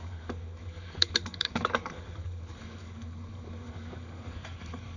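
Bicycle riding along a paved towpath: a steady low rumble, with a quick run of sharp clicks and rattles about a second in.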